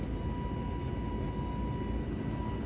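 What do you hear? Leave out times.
Jet airliner cabin noise in flight: the engines and rushing air make a steady roar with a faint whine held on one pitch.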